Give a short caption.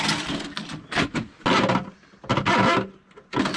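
Thin, heat-warped titanium panels of a portable folding wood stove being fitted together by hand: irregular metallic scraping, clicking and clattering in short spells separated by quieter pauses.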